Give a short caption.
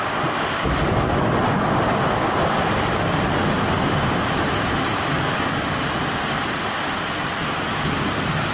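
Thunderstorm with heavy rain falling on a flooded street.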